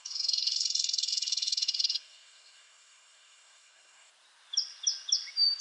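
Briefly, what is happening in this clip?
Common yellowthroat calling.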